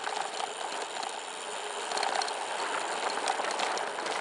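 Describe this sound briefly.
SCOTT Addict Gravel 10 gravel bike rolling fast over a loose-rock dirt road: tyres crunching on gravel and the bike rattling, with many small knocks from stones and bumps.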